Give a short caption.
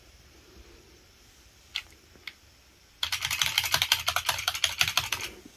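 Fast typing on Logitech keyboards, the low-profile MX Keys and the K270.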